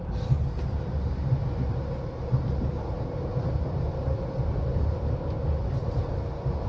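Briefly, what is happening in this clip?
Passenger train carriage heard from inside a sleeper compartment while under way: a steady low rumble of the wheels on the track.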